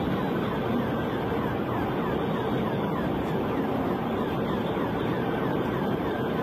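Police cruiser in pursuit at highway speed: loud, steady road and engine noise, with a siren's quick repeating sweeps faintly over it.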